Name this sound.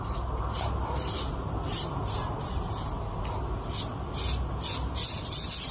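paintbrush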